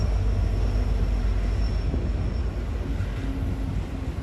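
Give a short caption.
Freight train of BNSF diesel locomotives hauling double-stack container cars, approaching and passing underneath.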